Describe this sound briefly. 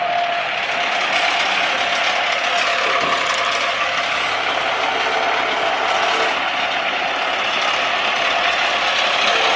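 Approaching diesel freight train led by an EMD SD70ACe and a GE AC44CW: a steady rumble of the locomotives' engines and wheels on the rails, growing slowly louder as the train draws near.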